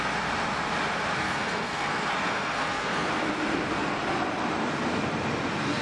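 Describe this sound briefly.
Steady, loud rushing machinery noise from a CNC plasma beam-cutting robot at work, an even hiss and rumble that does not pause.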